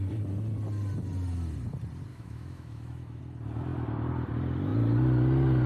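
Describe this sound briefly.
2006 Suzuki GSX-R1000's inline-four through a full carbon/titanium Yoshimura exhaust.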